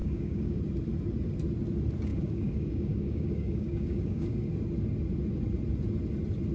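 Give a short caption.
Steady low rumble inside the cabin of a Boeing 737-800 taxiing after landing, its CFM56-7B engines at idle thrust.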